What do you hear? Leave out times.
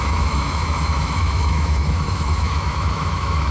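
Gas burner firing a barrel raku kiln.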